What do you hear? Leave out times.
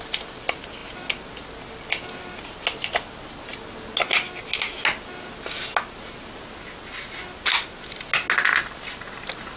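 Sharp plastic clicks and snaps of a flip-key remote shell being pressed together and handled.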